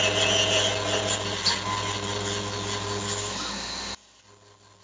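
CNC router spindle driving an 8.3 mm twist drill into thick aluminium plate: a steady spindle whine over scraping, chattering drilling noise. The drill chatters and vibrates, a sign that the plunge feed rate is too low for it. About three and a half seconds in the drilling noise falls away, and then drops abruptly to a much quieter background.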